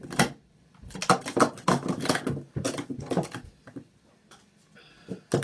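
Plastic Speed Stacks sport-stacking cups clacking in quick runs as they are stacked and unstacked by hand, with a few single knocks near the end.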